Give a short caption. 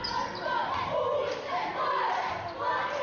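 Basketball dribbled on a hardwood gym floor during play, with spectators' voices and shouts throughout.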